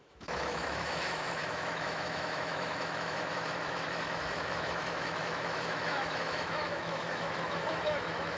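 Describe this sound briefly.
A truck engine running steadily at raised speed, powering a truck-mounted loader crane as it lifts a section of a fairground ride.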